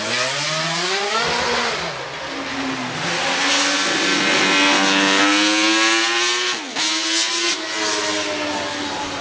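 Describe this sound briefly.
High-revving racing motorcycle engines accelerating hard and passing, the engine pitch sweeping up through the gears and falling away again many times over. The sound changes abruptly a few times, as from one bike to the next.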